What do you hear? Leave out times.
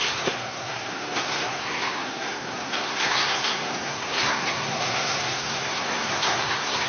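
Heavy thunderstorm rain pouring down, a loud steady hiss of rain on pavement and cars.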